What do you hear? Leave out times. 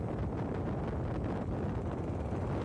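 Heavy wind buffeting the microphone over the running of a motorcycle on a bumpy dirt track, with a few knocks from the bumps.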